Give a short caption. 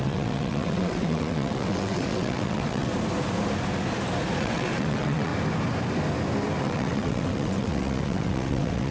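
Supercar engines running and revving as several exotic sports cars drive slowly past one after another.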